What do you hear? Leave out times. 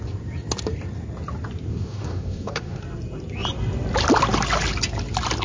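Water splashing and dripping as a caught fish is lifted out of the water into a wooden boat, with scattered knocks of handling on the boat's planks.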